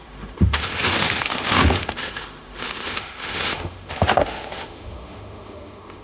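Plastic bags rustling and crinkling as items in a cabinet are handled and moved, with a few sharp knocks, the loudest about one and a half seconds in and another about four seconds in.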